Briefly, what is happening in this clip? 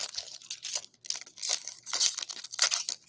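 A trading-card pack's wrapper being torn open and crinkled by hand.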